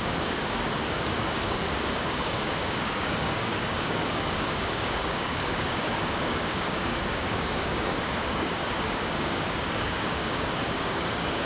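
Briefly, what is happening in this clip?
Mountain headwater stream rushing over boulders and through rapids.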